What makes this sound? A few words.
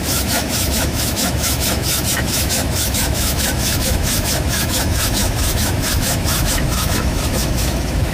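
machete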